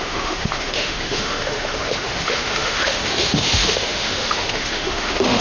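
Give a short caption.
Creek water running steadily, a loud even rush with a couple of brief louder surges.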